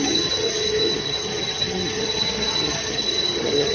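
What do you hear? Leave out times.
A steady whirring noise with a constant high-pitched whine and hiss, like a fan or motor running.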